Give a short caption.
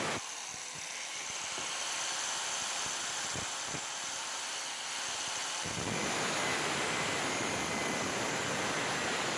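Angle grinder with a thin abrasive cut-off disc cutting through steel angle iron.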